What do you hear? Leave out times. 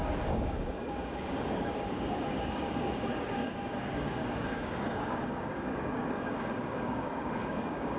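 Metro trains heard from inside and beside the cars. There is a continuous rumble of wheels on rails.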